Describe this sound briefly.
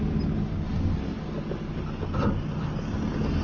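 Mazda BT-50 ute's engine working at low speed as it crawls through a rutted off-road gully.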